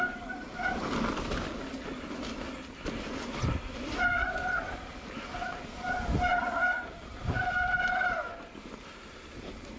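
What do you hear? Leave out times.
Mountain bike rolling fast down a dirt trail, with steady tyre and wind rumble. Over it come repeated short squeals, each at the same pitch, typical of disc brakes squealing as they are applied.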